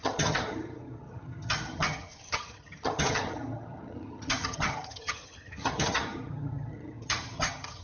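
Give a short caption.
High-speed pouch packing machine cycling steadily.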